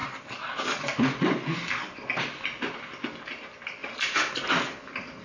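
Crispy fried chicken crust crackling and crunching in irregular clicks as a piece is chewed and pulled apart by hand.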